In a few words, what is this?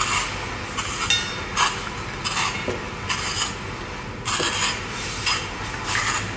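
spiralizer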